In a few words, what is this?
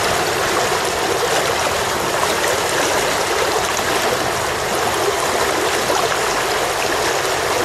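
stream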